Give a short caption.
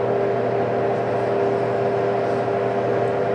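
A steady machine hum with a constant tone over an even hiss, from a running household appliance's motor or fan.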